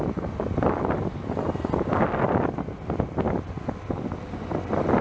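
Case 2670 tractor's 8.3 L six-cylinder turbo diesel running, its level surging unevenly, with wind buffeting the microphone.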